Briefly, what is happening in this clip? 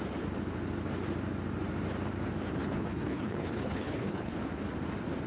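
Harley-Davidson V-twin motorcycle engine running steadily at cruising speed, with wind rushing over the microphone.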